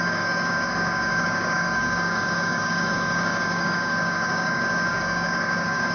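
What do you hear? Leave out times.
Cue lathe motor running steadily with a constant high whine, spinning a cue shaft while a microfiber cloth with polishing compound is held against the ferrule and tip to polish and burnish them.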